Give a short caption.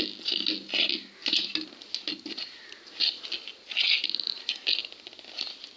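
Flour being rubbed and mixed by hand in a steel bowl: irregular short scrapes and crunches of fingers and flour against the metal.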